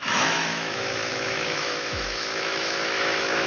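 Ryobi cordless jigsaw cutting through thin plywood. It stops for a moment just after the start, then runs again steadily as the blade saws along the traced line.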